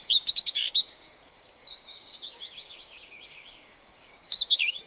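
Several birds chirping and calling at once, many quick rising and falling notes overlapping, over a steady high hiss. The chirping is densest in the first second and picks up again near the end.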